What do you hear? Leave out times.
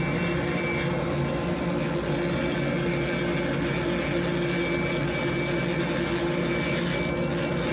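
A high-speed rotary grinder running steadily as it cuts and reshapes the ports of a Stihl 461 chainsaw cylinder, a continuous whine with small dips and swells as the bit works the metal.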